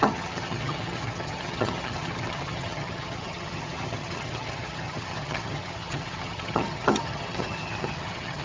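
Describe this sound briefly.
Garlic shrimp in sauce sizzling in a wok, a steady frying hiss. Now and then a wooden spatula knocks and scrapes against the pan as the shrimp are stirred.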